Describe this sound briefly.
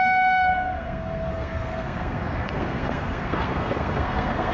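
Electric locomotive's horn on an Indian Railways express: a short blast.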